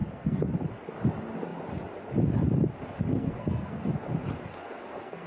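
Wind buffeting the microphone in irregular low gusts that rise and fall, with no clear sound from the animals.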